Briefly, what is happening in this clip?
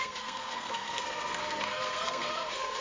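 Several electric RC racing boats running at speed: a steady high whine from their motors, wavering a little in pitch, over a hiss of water spray.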